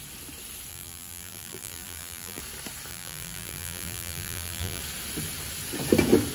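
Water squirted onto a hot steel griddle sizzling and steaming steadily beside chopped beef and cheese. A few sharp metal clatters come near the end.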